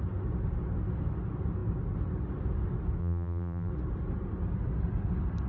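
Car driving at road speed, heard from inside the cabin: a steady low rumble of engine and road noise that cuts off suddenly near the end.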